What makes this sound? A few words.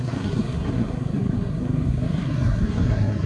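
tiller engine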